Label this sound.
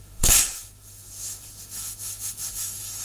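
impact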